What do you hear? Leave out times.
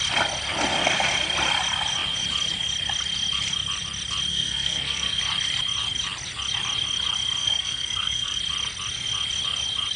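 Frogs croaking in a steady chorus.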